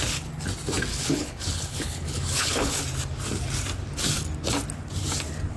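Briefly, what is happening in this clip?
Thin plastic tablecloths crinkling and rustling, in irregular crackles and scrapes over a steady low rumble.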